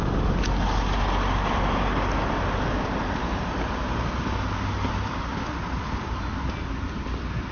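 City street traffic: a motor vehicle passes, swelling to its loudest about half a second in, over a steady low rumble of road noise. A single sharp click falls about half a second in.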